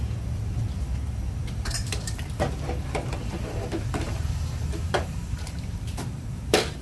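Kitchen utensils and dishes clinking and knocking, scattered clinks starting about one and a half seconds in, the loudest near the end, over a steady low rumble.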